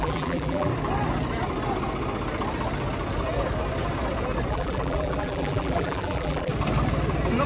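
Swaraj 855 FE tractor's three-cylinder diesel idling steadily under the chatter of a large crowd of men.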